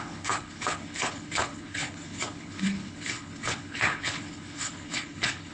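Kitchen knife chopping onion and cilantro on a cutting board: quick, even knocks of the blade on the board, about three a second, one of them sharper about three and a half seconds in.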